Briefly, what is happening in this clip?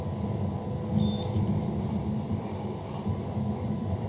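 A low, steady rumble.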